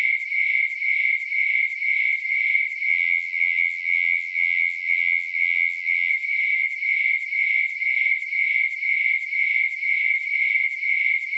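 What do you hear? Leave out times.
Crickets chirping steadily at one high pitch, in an even, unbroken rhythm.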